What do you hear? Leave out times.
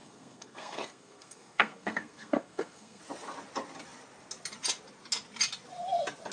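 Pallet wood being hand-sanded with a sanding sponge.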